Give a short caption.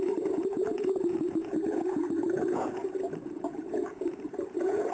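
Water churning and gurgling against an underwater camera's housing as it is carried through the sea while snorkeling.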